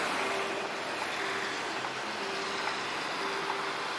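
Low-floor tram running into a street stop on its tracks, a steady rolling rumble, with a low beep repeating about once a second.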